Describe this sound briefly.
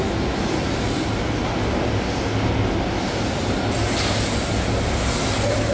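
Seafood processing line running.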